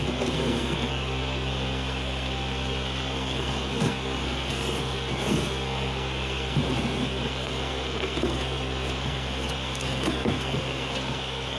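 A cardboard shipping box being cut open with a utility knife and handled: scattered short scrapes, rustles and knocks of cardboard and paper, the sharpest knock about ten seconds in. A steady low hum runs underneath.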